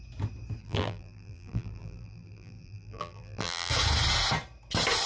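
Edward Segal Model 3P6 grommet press at work setting grommets and washers in Coroplast sign board. First a few faint clicks of grommet and washer being placed, then two loud hisses, each about a second long, that start and stop abruptly with a short break between them.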